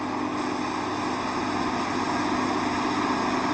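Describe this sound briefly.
John Deere 6930 tractor's six-cylinder diesel running at a steady working pitch under ploughing load, pulling a reversible plough. It grows steadily louder as the tractor comes closer.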